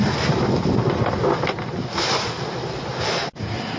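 Wind on the microphone with rustling and a few light knocks from movement close by. The sound cuts out for an instant near the end.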